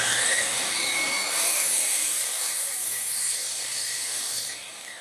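Electric miter saw starting up with a rising whine that levels off. Its blade then cuts through a pine board for a few seconds, and about five seconds in the motor winds down with a falling whine.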